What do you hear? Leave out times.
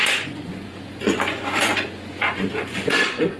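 Metal parts of a Powerfix angle grinder stand clinking and clattering on a wooden tabletop as they are picked up, sorted and set down: a series of irregular short knocks and rattles.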